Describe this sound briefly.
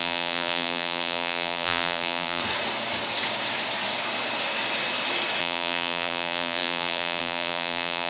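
Steady, unbroken rushing of running water.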